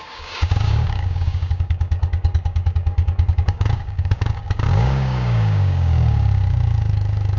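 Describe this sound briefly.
BMW R80's air-cooled flat-twin engine running at idle with an even, pulsing beat.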